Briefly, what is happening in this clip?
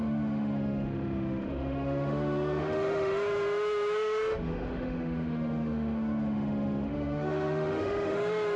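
Ducati Panigale V4 R race bike's V4 engine heard onboard at racing speed, its revs climbing and falling repeatedly through corners and straights.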